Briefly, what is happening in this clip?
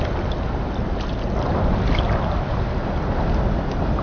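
Wind rumbling on the microphone over the sound of moving river water, with a few light ticks.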